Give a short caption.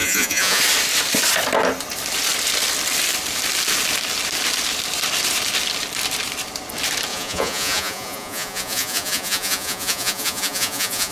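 A fork whisking egg and milk in a glass bowl, with a quick run of light clinks against the glass.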